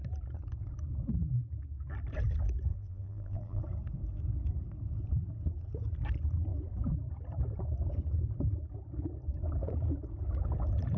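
Muffled sloshing and low rumbling of water around a submerged camera, with scattered knocks and splashes.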